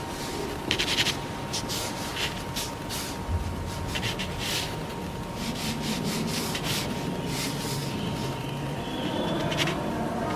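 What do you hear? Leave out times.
Pencil sketching on fine-grain Moulin du Roi watercolour paper: short strokes in quick runs, the graphite rubbing across the paper's grain.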